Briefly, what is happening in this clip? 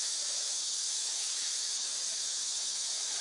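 Tap water splashing into a plastic basin full of Indian borage leaves as hands rinse and turn them, over a steady high hiss.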